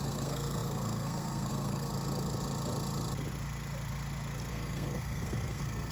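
Diesel engines of parked emergency vehicles idling: a steady low hum.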